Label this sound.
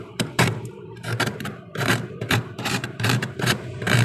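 freezer frost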